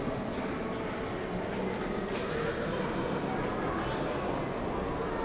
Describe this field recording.
ambience in the big hall of the Museum für Naturkunde. huge skeletons of dinosaurs all around, lots of visitors on this Saturday afternoon, (Sony PCM D50, EM172 binaural)